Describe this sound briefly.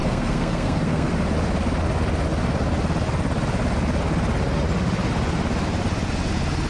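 Helicopter turbine engine and rotor running.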